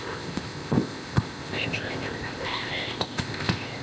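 Soccer ball struck hard several times in goalkeeper shot-stopping, kicks and saves: a sharp thud about one and a half seconds in, then the loudest about three seconds in and another half a second later, with a few softer knocks before them.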